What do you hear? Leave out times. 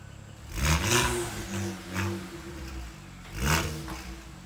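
BMW 135i's turbocharged straight-six, fitted with aftermarket downpipes and a Stage 2+ tune, idling and being blipped.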